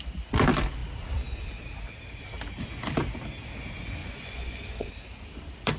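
Clumps of wet sod and dirt dropped by hand into a plastic dump cart, landing with dull thuds: one about half a second in, a couple of softer ones around two and a half seconds in, and a louder double thud near the end.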